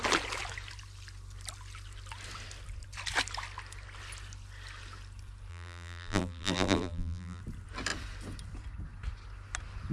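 A hooked fish thrashing and splashing at the water surface beside a kayak as it is brought into a landing net: sudden splashes at the start, once more about three seconds later, a flurry of them a little past halfway, and one near the end.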